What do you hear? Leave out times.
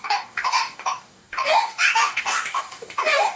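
A baby laughing in a string of short bursts.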